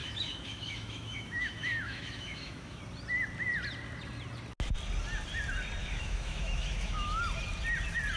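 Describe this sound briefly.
Several birds singing and calling: repeated short whistled notes, higher chirps and bursts of rapid trills over a steady low outdoor rumble.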